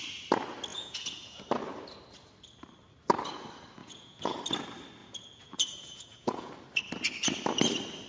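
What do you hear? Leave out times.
A tennis rally on an indoor hard court.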